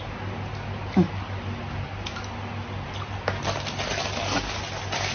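Close-miked chewing of grilled chicken: wet mouth clicks and crackles, thickest in the second half, with a brief voiced hum about a second in, over a low steady electrical hum.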